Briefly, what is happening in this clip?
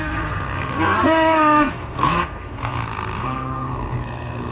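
Zenoah 29.5 two-stroke gas engine of an RC rigger boat running at speed on the water.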